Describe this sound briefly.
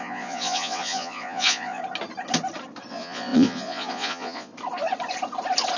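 A chicken being plucked by hand: soft, wet-sounding rustling of feathers pulled in handfuls.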